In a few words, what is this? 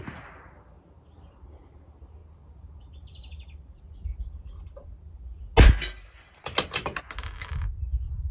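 rifle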